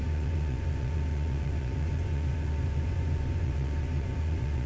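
Steady low electrical hum with evenly spaced overtones and a faint steady higher tone over it, unchanging throughout.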